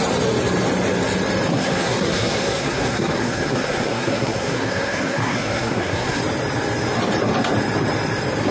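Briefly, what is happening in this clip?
Kobelco SK200 excavator's diesel engine running steadily under hydraulic load.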